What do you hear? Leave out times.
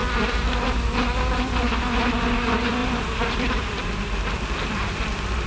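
A swarm of bees buzzing.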